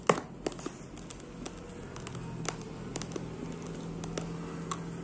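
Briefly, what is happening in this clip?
Raw rice grains crunched between the teeth.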